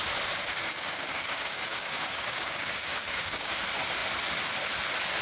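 Waterfall spilling off a rock overhang and splashing onto the rocks below: a steady, unbroken rush of falling water.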